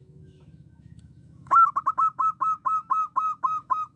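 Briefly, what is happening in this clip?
Zebra dove (perkutut) singing.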